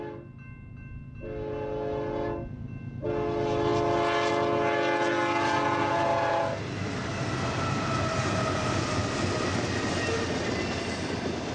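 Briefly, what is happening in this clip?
BNSF freight locomotive's air horn sounding for a grade crossing in blasts.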